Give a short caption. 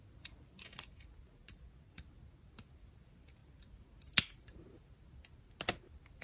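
Metal nail clipper snapping shut again and again as it cuts through long gel nail extensions.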